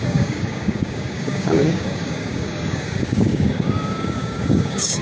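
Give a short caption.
Indistinct voices talking, unintelligible, over steady outdoor background noise.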